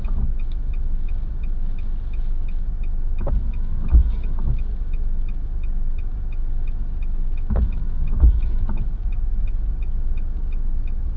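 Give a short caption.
A car's flasher ticking steadily and evenly, heard inside the cabin over the low rumble of the idling engine. Several dull low thumps come at irregular moments.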